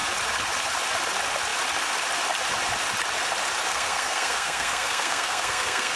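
Creek water cascading over rock ledges into a pool, a small waterfall: a loud, steady, even rush.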